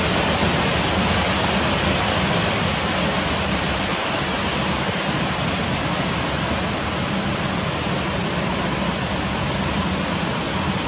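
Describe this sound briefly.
Honeybees humming at the entrance of a nucleus hive: a steady buzzing drone over a soft hiss.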